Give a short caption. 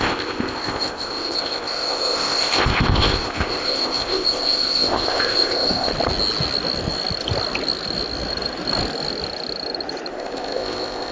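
Spinning fishing reel cranked by hand, retrieving line, over the rush of river water.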